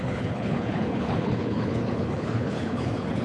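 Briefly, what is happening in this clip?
Double-stack intermodal freight cars rolling past at close range: a steady rumble of steel wheels on rail with clickety-clack from the rail joints.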